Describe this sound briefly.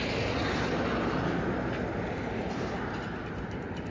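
Road traffic passing a crosswalk.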